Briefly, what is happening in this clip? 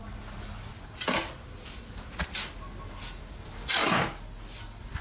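Steel shovel scraping across a concrete floor and through sand and cement as a dry mortar mix is turned over by hand.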